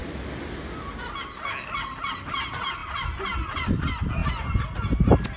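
Steady rush of sea surf, then from about a second in, a flock of birds calling, many short overlapping calls, with a few low thumps near the end.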